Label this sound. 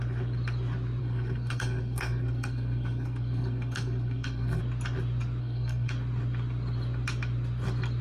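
screwdriver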